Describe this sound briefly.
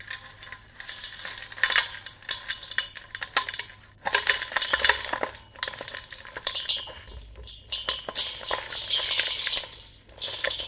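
A block of dry sand cement crunching as hands squeeze and crumble it into a stainless steel bowl.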